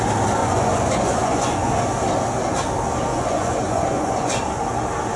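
High-flame gas wok burner running with a steady rushing noise while fried rice is stir-fried, with a few sharp clanks of the metal spatula against the wok.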